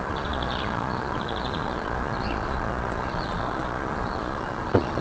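Songbirds chirping in short trills several times over a steady background rush of outdoor ambience, with one brief sharp sound near the end.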